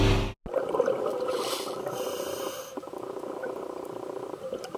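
A scuba diver breathing through a regulator, heard muffled through an underwater camera housing, with a hissing inhale between about one and a half and three seconds in. It follows the last half second of talk over a boat engine's drone, which cuts off sharply.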